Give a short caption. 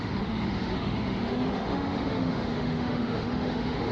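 Ship's engine running steadily, a constant low drone.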